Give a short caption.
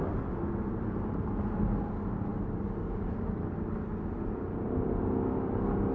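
Lexus LC500's 5.0-litre V8 pulling under throttle.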